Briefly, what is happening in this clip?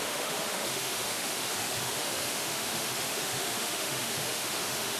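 Steady rush of creek water pouring through rock pools and small falls, running high after heavy rain.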